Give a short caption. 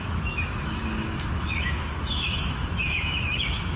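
Night chorus of many small calling animals: overlapping short, high chirps keep going without a break.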